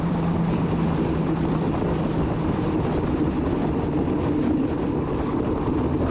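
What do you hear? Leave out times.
Motorcycle engine running at a steady cruising speed, with wind rushing over the microphone.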